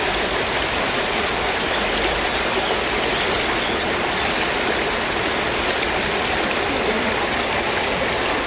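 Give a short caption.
Rushing water of a clear mountain river, a steady, even flow that does not change.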